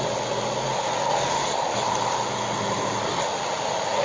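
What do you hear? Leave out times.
Philips ThermoProtect hair dryer with a diffuser-style head blowing steadily, with a slightly wavering hum.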